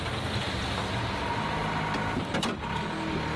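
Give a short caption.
Diesel engine of a Manitou telehandler running hard as it drives its bucket into a silage pile.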